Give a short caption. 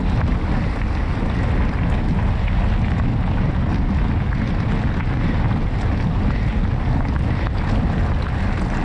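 Steady wind rushing over the microphone of a camera on a moving mountain bike, over the rolling of its tyres.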